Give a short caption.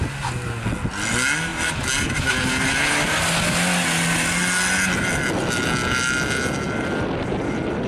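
Škoda Fabia slalom car driving past at racing pace, its engine revving up and down.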